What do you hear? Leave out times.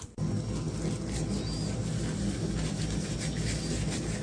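A spoon stirring a soft kebab mixture in a stainless steel bowl with light scrapes and clicks.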